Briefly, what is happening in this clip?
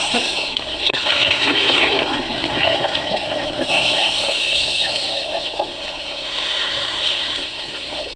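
Underwater scuba breathing.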